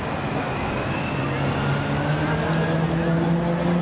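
Busy city street ambience: a vehicle engine's steady hum comes in about a second in over a continuous haze of traffic and voices, with a faint high whine in the first two seconds.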